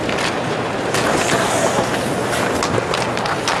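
Ice hockey game sound: skates scraping on the ice and several sharp clacks of sticks and puck, over a steady murmur from the crowd.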